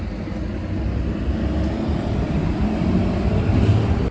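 Street traffic: a motor vehicle passing with a low engine and tyre rumble that grows louder as it draws near, then cuts off suddenly near the end.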